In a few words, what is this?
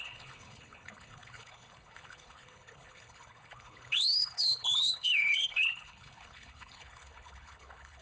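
magpie-robin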